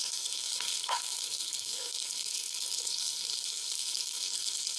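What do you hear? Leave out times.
Wooden pestle pounding in a wooden mortar, crushing garlic, chillies and salt for a seafood dipping sauce.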